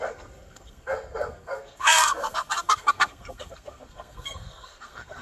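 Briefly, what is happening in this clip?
A large mixed flock of chickens clucking and calling.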